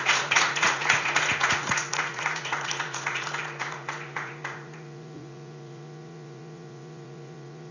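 Audience applauding, the clapping thinning out and dying away about four and a half seconds in, leaving a steady electrical hum.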